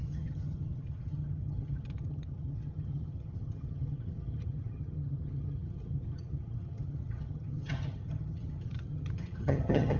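Rottweiler puppies eating kibble off a tiled floor: scattered small clicks and crunches over the steady low hum of a running electric fan. A louder burst comes about nine and a half seconds in, and a second and a half later a sharp knock, the loudest sound.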